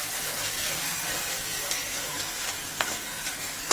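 Ginger-garlic and green chilli paste sizzling in hot oil in a metal kadhai, stirred with a metal spatula. Two sharp clicks of the spatula against the pan come near the end.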